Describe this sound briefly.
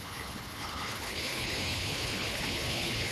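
Gusting storm wind buffeting the microphone, mixed with traffic driving on a wet street.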